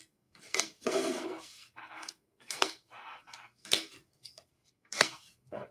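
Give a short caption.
Irregular clicks, taps and short rustles of trading cards and packaging being handled on a table.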